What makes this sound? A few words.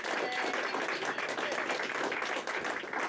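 applause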